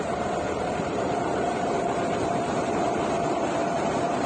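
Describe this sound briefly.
HIND combine harvester running while it cuts and threshes rice.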